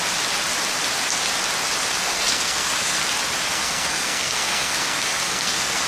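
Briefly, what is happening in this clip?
Heavy rain pouring onto a wet, puddled street: a steady, dense hiss, with a faint low steady hum underneath.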